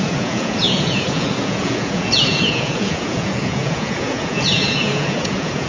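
A bird calling three times, short high calls that each fall in pitch, a second or two apart, over a steady outdoor background hum.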